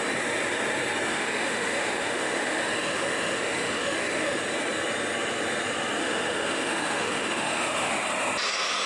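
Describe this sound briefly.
Corded handheld vacuum cleaner running steadily, a rushing whine whose pitch wavers as the nozzle is worked over the floor, sucking up cat litter and scratching-post debris.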